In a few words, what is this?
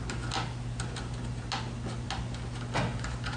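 cable connectors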